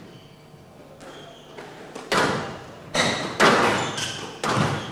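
Squash rally: racket strikes and the ball hitting the walls, faint at first, then about five sharp, echoing hits roughly one a second from about two seconds in.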